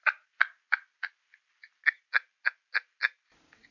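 A person laughing over a phone call: a run of short bursts, about three a second, with a brief pause midway.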